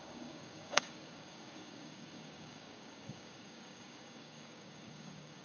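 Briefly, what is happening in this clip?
Golf iron striking a ball.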